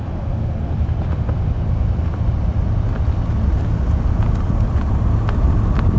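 A car running, its low rumble of engine and road noise growing slowly louder, with scattered light clicks.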